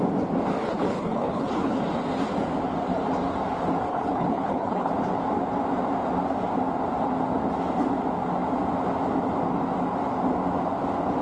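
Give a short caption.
Running noise recorded inside a Tokyo Metro 16000 series car, with its Mitsubishi IGBT-VVVF inverter and permanent-magnet synchronous motors. As the train pulls away, a rising electric whine from the traction equipment climbs in pitch.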